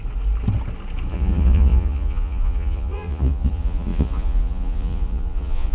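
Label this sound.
car engine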